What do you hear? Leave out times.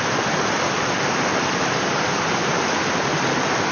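Shallow stream rippling over stones, heard as a steady rushing hiss. Its level steps up and down abruptly a few times.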